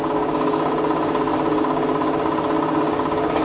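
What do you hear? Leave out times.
8mm cine projector running: a steady, fast mechanical clatter from the film-advance mechanism and motor.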